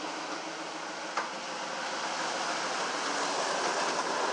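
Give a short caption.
Engine running and floodwater rushing under the body, heard inside the bare-metal cab of an old stripped-out vehicle driving through a flood. The sound is a loud, steady din that swells and eases, with a few sharp knocks and rattles from the cab now and then.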